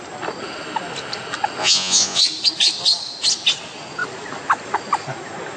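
Baby macaque giving a rapid run of about ten short, shrill squeals about two seconds in, then a few fainter ones, as it is pushed out from under its nursing mother.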